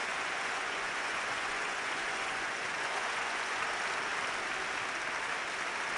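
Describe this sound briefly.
Audience applause, a dense, even clapping that stays steady.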